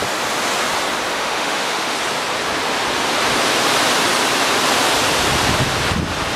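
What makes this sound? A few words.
wind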